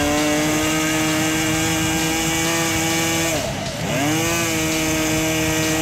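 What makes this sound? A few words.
model airplane engine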